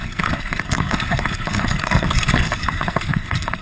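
Mountain bike clattering down a bumpy dirt singletrack: a dense run of irregular knocks and rattles from the bike as its tyres hit the rough trail, over a low tyre rumble.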